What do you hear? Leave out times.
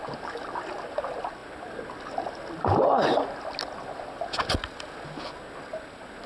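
Creek water splashing and sloshing as a canyoner in a wetsuit wades and swims through a shallow pool.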